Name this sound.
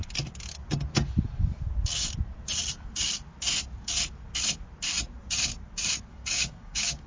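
ratchet wrench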